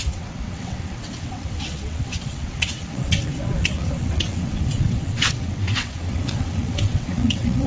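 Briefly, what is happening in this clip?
Footsteps in rubber flip-flops and phone handling noise: irregular slaps and clicks over a low wind rumble.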